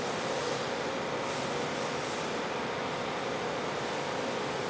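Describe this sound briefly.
Steady rushing background noise with a faint steady hum underneath.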